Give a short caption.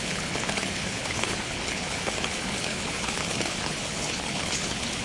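Steady rain falling on a surface, a constant hiss dense with individual drop taps.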